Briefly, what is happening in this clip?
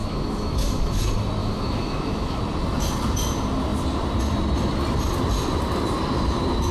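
Sydney light rail tram, an Alstom Citadis X05, running along its street track with a steady low rumble and a faint high whine.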